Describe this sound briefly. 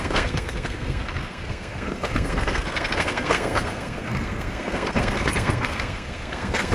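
Norco Sight VLT electric mountain bike descending a rough dirt trail: tyres on dirt and a steady run of rattles and clatters from the bike over bumps and rocks, with rumbling wind on the microphone.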